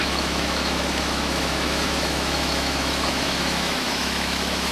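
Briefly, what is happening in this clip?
Outboard motor of a small cabin cruiser running steadily under way, an even low hum that does not change in pitch or level.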